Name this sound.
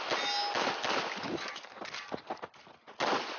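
pistol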